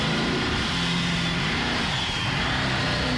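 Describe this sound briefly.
Twin-turbocharged Ford V8 of a jet boat running, cut together from several shots.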